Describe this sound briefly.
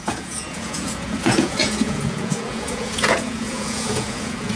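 A few sharp clicks and knocks from handling desktop computer parts, over a faint steady hum.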